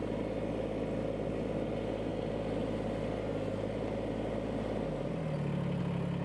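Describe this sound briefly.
Kubota sub-compact tractor's diesel engine running.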